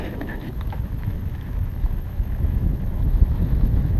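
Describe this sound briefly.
Mountain bike rolling fast over a dirt trail, picked up by a camera mounted on the bike or rider.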